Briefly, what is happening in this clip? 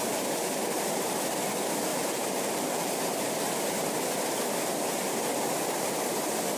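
Fast-flowing river rapids rushing steadily, a constant wash of moving water.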